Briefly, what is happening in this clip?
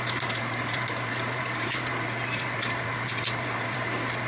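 Hobby knife blade cutting a small notch into the edge of a drone heat sink part.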